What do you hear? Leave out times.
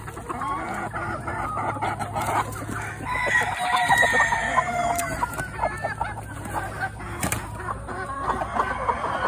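A flock of hens and roosters clucking and calling over one another without a break, with a rooster crowing among them.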